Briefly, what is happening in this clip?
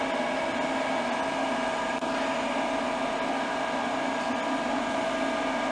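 Morton 830 PCB preheater running.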